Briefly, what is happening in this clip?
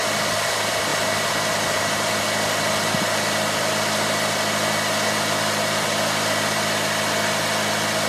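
1988 Ford Mustang LX four-cylinder engine idling steadily.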